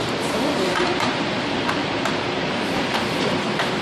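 Sharp plastic clicks, about half a dozen at irregular intervals, as a Doberman puppy works a plastic dog treat-puzzle toy with his nose, over a steady background hiss.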